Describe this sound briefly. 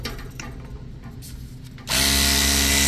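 Battery-powered RLS press tool crimping copper press fittings on a refrigeration liquid line.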